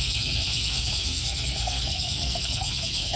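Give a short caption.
A chorus of insects: a dense, high, shrill buzz with fast pulsing.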